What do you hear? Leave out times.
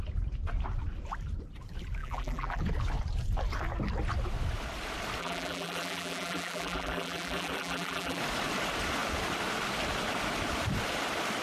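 Small stream cascading down over rocks.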